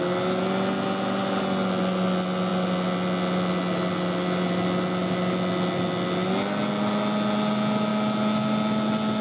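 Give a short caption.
Modified 15 hp Johnson two-stroke outboard with a dry-stacked exhaust running at speed, pushing a small jon boat.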